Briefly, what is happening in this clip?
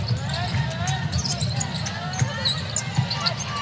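Basketball bouncing on a hardwood court, with sneakers squeaking in short chirps over the steady murmur of an arena crowd.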